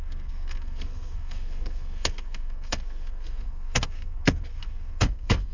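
Hard plastic clicks and knocks as the shift boot's trim surround is pressed down and snapped into its tabs in the centre console, about six sharp clicks in the second half, over a steady low hum.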